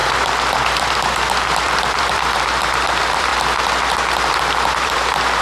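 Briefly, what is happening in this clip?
A large audience applauding: many hands clapping in a dense, steady wash.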